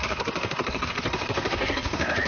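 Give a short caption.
Snorkeled riding lawn mower engine with a raised exhaust, running steadily with a fast, even beat just after starting.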